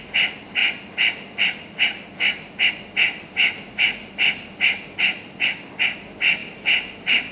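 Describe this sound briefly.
Kapalbhati breathing: a long run of short, sharp forced exhalations through the nose, forceful but light rather than strained.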